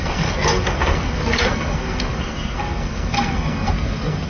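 Plastic connectors and cables clicking and rattling as a Molex-to-SATA power adapter is handled and pushed onto a hard disk inside a desktop PC case. About six sharp, irregular clicks over a low steady hum.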